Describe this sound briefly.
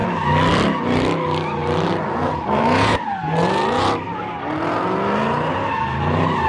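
Cars, among them a Dodge Charger, doing donuts and burnouts: engines revving up and down over and over while the tyres squeal almost without a break.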